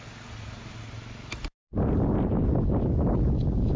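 Chips deep-frying in a pan of hot oil with a steady sizzle. After a brief cut-out a little under two seconds in, loud wind buffets the microphone.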